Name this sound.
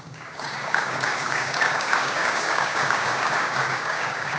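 audience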